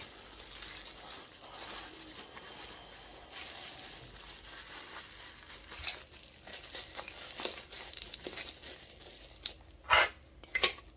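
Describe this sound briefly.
Plastic wrap crinkling and tearing as it is peeled off and crumpled from a Funko Soda can.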